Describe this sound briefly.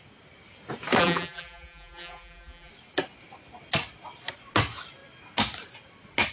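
Forest insects keep up a steady high-pitched chorus, while sharp knocks of wood sound now and then.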